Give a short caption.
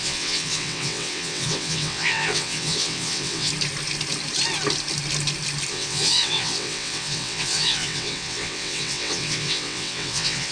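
Tap water running steadily into a sink while a young kitten is rinsed under it, mewing.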